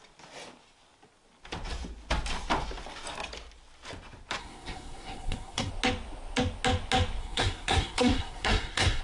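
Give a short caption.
Hammer driving nails into wood.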